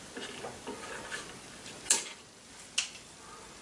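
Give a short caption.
Irregular light metallic clicks and ticks as a hex key works the set screws of a timing pulley on a stepper motor shaft, fastening the pulley in place.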